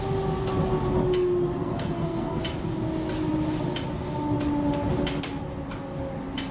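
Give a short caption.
Inside a Düwag GT-D8 articulated tram on the move: a low running rumble with a drive whine that falls slowly and steadily in pitch, and frequent sharp clicks from the wheels on the rails.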